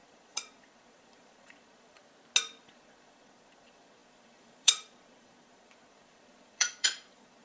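Kitchen dishware clinking as it is handled: five sharp, ringing clinks spaced about two seconds apart, the last two close together near the end.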